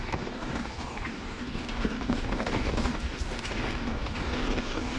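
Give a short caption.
Santa Cruz Bronson mountain bike riding fast over a rough dirt trail: tyres on dirt, with many small rattles and knocks from the bike over bumps, and wind rumble on the camera mic.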